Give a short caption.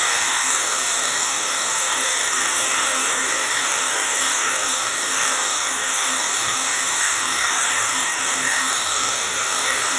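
Handheld hair dryer running steadily, a strong high hiss of rushing air.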